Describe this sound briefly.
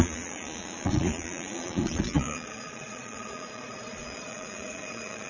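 Prolux Tritan canister vacuum cleaner running with a steady hiss, with about a dozen short, dull thumps at irregular intervals.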